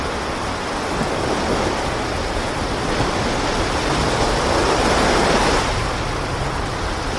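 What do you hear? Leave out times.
Sea waves and wind: a steady rush of surf that swells louder now and then.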